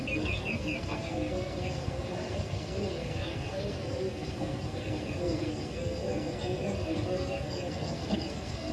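Small birds chirping: short high calls in a quick run at first, then scattered. Under them is a faint low murmur of distant voices.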